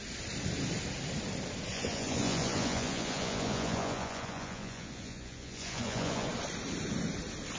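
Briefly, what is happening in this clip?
Small sea waves breaking and washing over a pebble beach.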